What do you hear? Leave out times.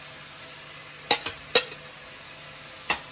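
Vegetables (bottle gourd, pumpkin and greens) frying with a steady sizzle while being stirred, a cooking utensil scraping and knocking against the pan at irregular moments.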